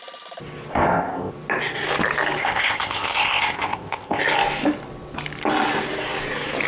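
Kitchen knife chopping feta cheese on a wooden cutting board in fast, even taps, about ten a second, stopping about half a second in. A sharp knock follows, then the knife scraping and pushing the crumbled feta across the board.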